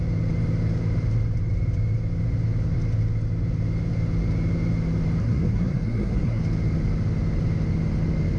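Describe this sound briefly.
Cessna 206's single piston engine and propeller running steadily on a landing approach, heard from inside the cockpit: a loud, even drone with a thin high whine above it.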